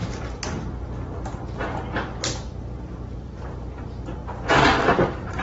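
Hand handling a white PCIe power extension cable and its plastic connectors: a few faint clicks and rustles, then a louder scraping rustle of cable and plastic about five seconds in.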